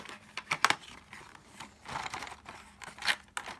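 Cardboard window box and its clear plastic packaging being handled and opened: scattered rustling and scraping with a few sharp clicks.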